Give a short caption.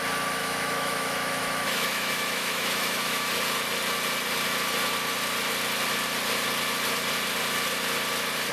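Small petrol engine of a portable positive-pressure smoke-ventilation fan running steadily at speed.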